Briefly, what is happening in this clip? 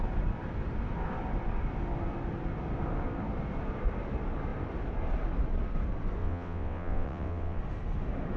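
Boeing 767-300ER's twin turbofan jet engines at takeoff thrust through the takeoff roll and lift-off.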